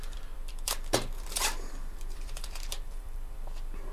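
Foil trading-card pack being opened and the cards inside handled: a string of small crinkles and clicks, with a few louder crackles about a second in and again about half a second later.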